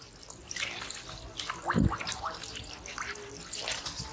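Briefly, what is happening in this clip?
Scattered drips and small splashes of water.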